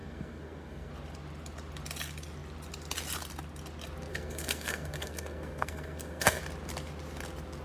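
Trading-card pack wrapper crinkling and tearing open, in a few scattered rustles with one sharp crackle about two-thirds of the way through, over a steady low hum.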